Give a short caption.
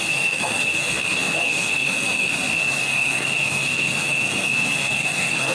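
A steady, unbroken high-pitched insect chorus, faint, with a few soft pops from the embers of a campfire.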